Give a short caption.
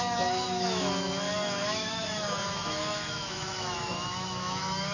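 Corded rotary tool with a sanding drum grinding the holes of a clear plastic tray: a steady high-pitched motor whine whose pitch wavers up and down as the drum bites into the plastic.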